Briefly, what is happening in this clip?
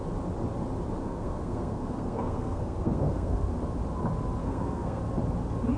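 Interior running sound of a Tobu 10030-series field-chopper electric train car under way: a loud, steady rumble of wheels on rail and traction motors, with a faint steady tone and a few light knocks from the track.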